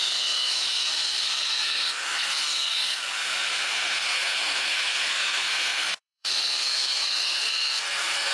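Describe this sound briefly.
Angle grinder with a thin cut-off disc cutting through rusty leaf-spring steel: a continuous high whine with grinding hiss.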